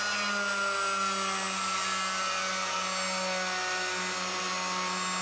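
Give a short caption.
A sharp click and a couple of small knocks.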